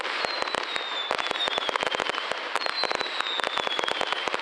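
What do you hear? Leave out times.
Fireworks display going off continuously: dense, rapid crackling and popping.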